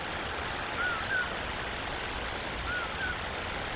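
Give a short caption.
Night insect chorus: a steady high-pitched trill with a slow pulsing.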